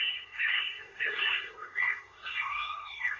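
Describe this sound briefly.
Gulls calling: a run of high calls that rise and fall, thinning out.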